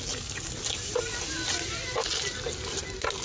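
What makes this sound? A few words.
kneading food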